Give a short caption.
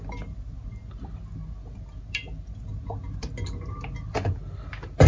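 A metal slotted skimmer clinks and scrapes against a stainless steel stockpot in several short bursts, with broth splashing and dripping back, as boiled lamb pieces are lifted out.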